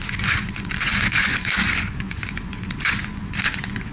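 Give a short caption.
A 3x3 Rubik's cube being turned by hand: quick runs of plastic clicking and scraping as its layers rotate, coming in bursts with short pauses between.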